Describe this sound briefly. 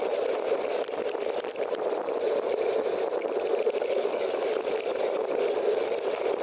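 Steady, even rushing of wind and road noise on a bicycle-mounted camera while riding along a street among cars.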